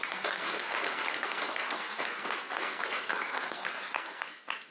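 An audience applauding, many hands clapping together, dying away about four and a half seconds in.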